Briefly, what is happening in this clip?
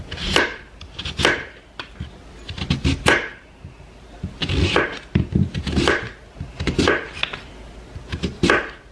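Chef's knife slicing and dicing raw sweet potato on a cutting board.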